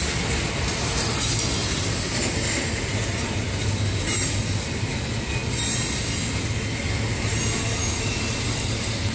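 Intermodal freight cars (double-stack well cars carrying trailers and containers) rolling past at speed: a steady rumble of steel wheels on rail, strongest in the low end.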